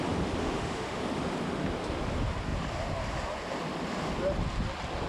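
Ocean surf washing and breaking around the pier's pilings, a steady rushing noise, with wind buffeting the microphone.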